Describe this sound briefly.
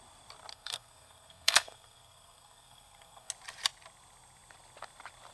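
A few short, sharp clicks and knocks over a faint outdoor background.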